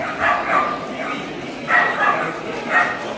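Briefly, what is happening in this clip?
Dogs barking repeatedly in short, sharp yaps over the chatter of a crowded hall.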